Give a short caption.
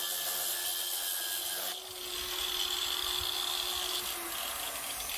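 Makita 9566CV variable-speed angle grinder, turned down to about 3 on its speed dial, cutting through a thick grade 8 steel bolt with a 4.5-inch cutoff wheel: a steady grinding sound.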